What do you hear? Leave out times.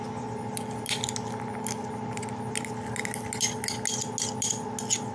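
Metal utensils clinking and scraping against a glass bowl as a couscous salad is tossed.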